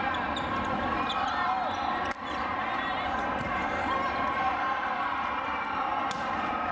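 Indoor volleyball rally: athletic shoes squeak in many short chirps on the court, and a few ball hits sound. A constant crowd of voices fills the large hall.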